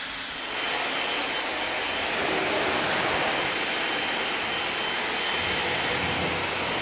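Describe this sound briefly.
Car-washing equipment running: a steady motor drone with a rushing spray or air noise.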